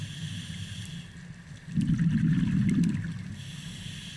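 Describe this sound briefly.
Scuba diver breathing through a demand regulator underwater: a short hiss on each inhale.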